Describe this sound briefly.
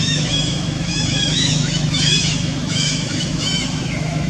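Macaque screaming in distress.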